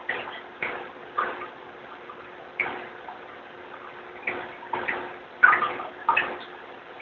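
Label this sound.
clicks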